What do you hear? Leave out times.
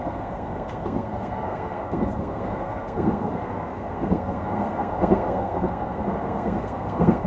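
Cabin ambience of a quiet commuter electric train.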